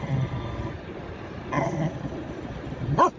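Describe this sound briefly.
A dog inside the car whining and yipping in three short cries.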